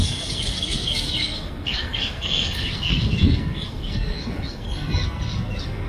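A flock of small birds chattering in the trees: a dense run of rapid high chirps that breaks off briefly about two seconds in, then resumes and thins out near the end, over a low background rumble.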